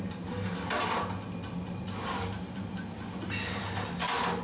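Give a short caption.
Oven door opened and a metal oven tray pulled out on its rack.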